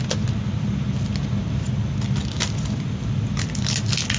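Crinkling and tearing of foil trading-card pack wrappers as packs are handled and opened, in short bursts just after the start and again near the end, over a steady low hum.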